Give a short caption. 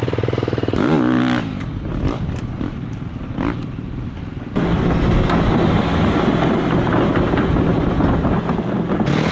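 Dirt bike engines revving hard as riders take a motocross track section, the pitch climbing and dropping with throttle and gear changes.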